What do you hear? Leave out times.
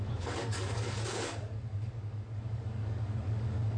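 A steady low rumble runs throughout.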